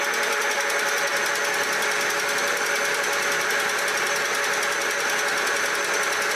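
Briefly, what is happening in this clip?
Milling machine side-cutting a metal block with a spinning end mill.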